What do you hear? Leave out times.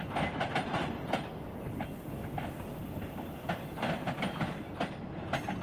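A long train of new executive-class passenger coaches rolling past, its wheels clattering over the rail joints in a steady clickety-clack.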